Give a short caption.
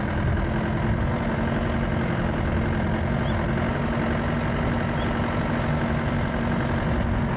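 Safari jeep's engine running and road noise as it drives along a dirt track, heard from on board.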